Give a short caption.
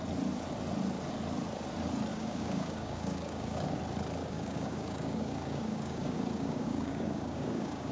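Single-disc rotary floor machine running steadily, its motor humming as it spins a cleaning pad across carpet for very low moisture cleaning.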